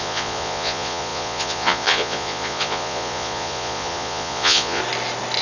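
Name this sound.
computer mouse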